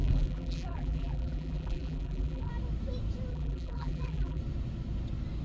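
Steady low rumble of a car driving, heard from inside the cabin, with faint voices over it.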